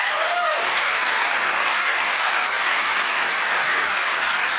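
Audience applauding steadily, with one voice giving a short rising-and-falling whoop in the first second.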